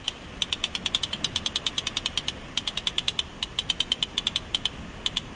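Rapid runs of sharp clicks, about ten a second, close to the microphone, with short pauses between runs, over a low steady rumble. The clicks stop shortly before the end.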